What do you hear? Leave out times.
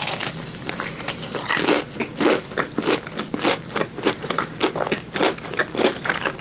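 Close-miked crunching bites into the crisp coating of deep-fried tulip chicken wings.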